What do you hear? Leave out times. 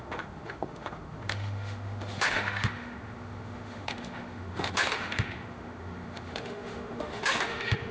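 Softball bat hitting tossed softballs.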